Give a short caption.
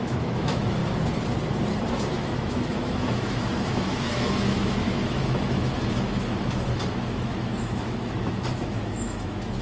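Scania K320 articulated bus's diesel engine running, with drivetrain and road rumble, heard from the driver's cab.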